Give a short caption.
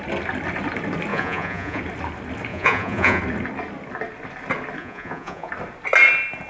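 Cooking water draining from a pot of boiled potatoes, held back by the lid, into a stainless steel sink, with light clinks of the lid against the pot.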